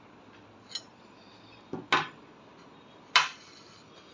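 Metal kitchen knife and ceramic plate clinking against a glass tabletop: four sharp clinks, a pair close together about one and a half seconds in and the loudest about three seconds in.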